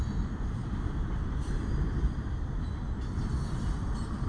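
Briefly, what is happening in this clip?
Double-stack intermodal freight cars rolling steadily through a grade crossing: a continuous low rumble of wheels on rail, with brief high-pitched squeals now and then.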